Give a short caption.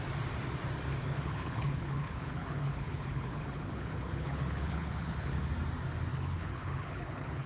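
Steady low motor rumble of vehicle traffic.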